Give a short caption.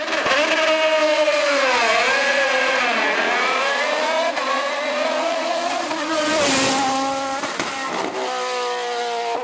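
Several hill-climb race cars, one after another, their engines revving hard and dropping back between gear changes.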